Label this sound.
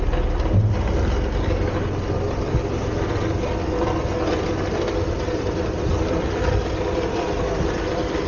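crane engine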